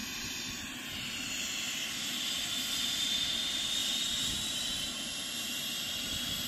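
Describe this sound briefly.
Air ambulance helicopter's turbine engines starting up.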